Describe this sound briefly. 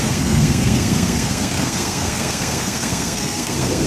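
Heavy rain pouring down in a steady hiss.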